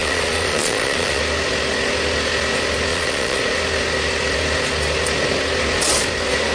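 Steady machine hum with a faint thin whistle over it. Masking tape is pulled off its roll in two short rips, about a second in and again near the end.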